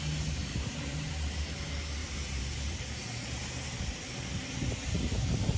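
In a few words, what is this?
motorcycle engine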